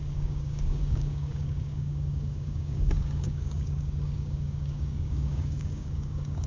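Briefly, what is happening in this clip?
Low, steady rumble of wind and water noise around a small fishing boat.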